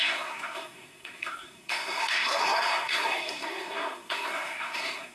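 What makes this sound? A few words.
ladle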